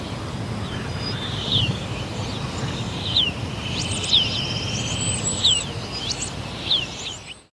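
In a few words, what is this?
bird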